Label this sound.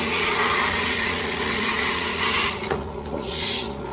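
pottery wheel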